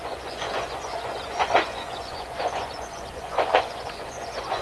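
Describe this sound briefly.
Yuri Kogen Railway YR-3000 series diesel railcar moving away over jointed track.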